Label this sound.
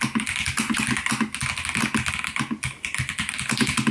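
mechanical keyboard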